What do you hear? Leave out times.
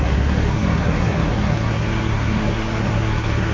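Small gas engine of a hydraulic log splitter running without let-up.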